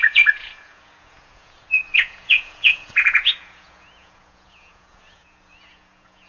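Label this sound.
bird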